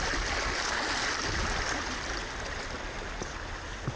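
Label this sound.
stream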